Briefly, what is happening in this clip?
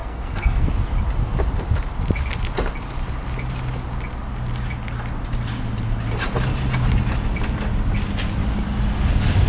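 Wind rushing over the microphone and road rumble from a moving electric bike.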